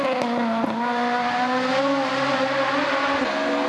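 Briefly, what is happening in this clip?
Rally car engine at high revs, its pitch rising and falling with throttle and gear changes.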